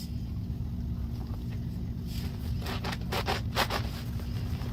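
A sponge soaked in dish soap and baking soda lather being lifted and squeezed in gloved hands, giving a quick run of wet, crackling squishes from about halfway through, densest shortly before the end.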